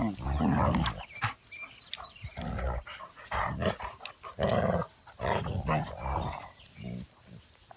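Anatolian shepherd puppy and adult dog play-fighting: growling in short irregular bursts with brief gaps, thinning out near the end.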